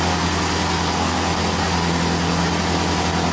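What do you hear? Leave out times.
Piston engine and propeller of a newly built Van's RV kit aircraft running on the ground during its first engine runs.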